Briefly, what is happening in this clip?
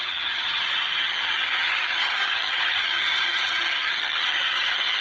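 Handheld electric tea-plucking trimmer with a reciprocating toothed blade, running steadily as it shears tea shoots: an even, hissing whirr.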